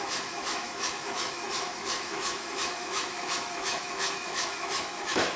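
Forging power hammer running idle with regular hissing pulses, about three a second. About five seconds in, it starts striking the red-hot steel bar with heavy, sharp blows at the same pace.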